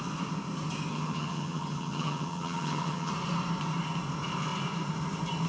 Lithuania, Paluse, fence
wired fence in a wind